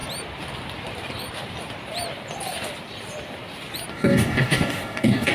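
Yellow-vented bulbul nestlings cheeping faintly, with short high chirps repeated every half second or so. A few loud knocks come about three and a half and four and a half seconds in.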